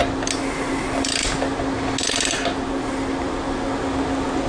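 Socket wrench ratcheting in two short bursts of rapid clicks, running a drain plug back in and tightening it to torque.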